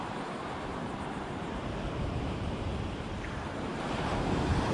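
Small, calm surf breaking and washing up the sand, a steady rush that swells near the end, with wind buffeting the microphone.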